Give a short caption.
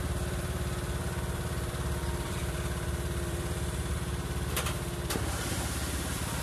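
Riding lawn mower engine running steadily as the garden tractor with a homemade front bucket loader moves over gravel.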